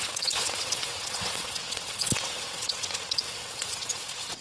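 Battered potato fritters (aloo chop) deep-frying in hot oil in a kadai: a steady sizzle with scattered small crackles and pops, gradually quieter, and one sharper click about two seconds in.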